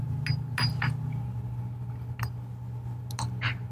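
Glassware clinking: a thin glass stick or pipette knocks against a small glass Erlenmeyer flask in about six light, sharp clinks. The loudest two come close together about a second in, with a few more near the end.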